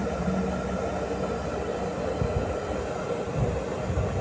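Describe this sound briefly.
Steady whirring hum of a small electric motor blowing air, with a faint high whine, and a few soft low thumps.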